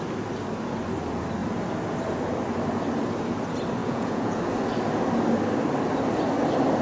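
Steady low rumble of distant vehicles, swelling slightly louder near the end.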